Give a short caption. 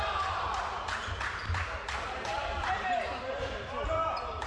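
Indoor volleyball match sounds.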